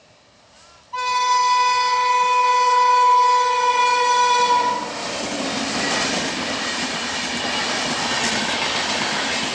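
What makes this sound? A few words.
train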